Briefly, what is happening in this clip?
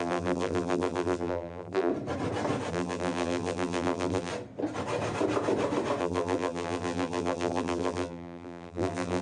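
Coconut being hand-grated on a metal grater in a wooden frame.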